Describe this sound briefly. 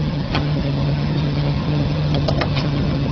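A steady, engine-like hum, with a few sharp clicks scattered through it as the dish parts are handled.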